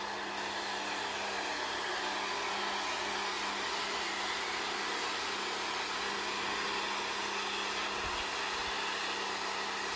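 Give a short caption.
Small electric pressure washer running steadily, its motor and pump humming while the lance jets water onto brick paving.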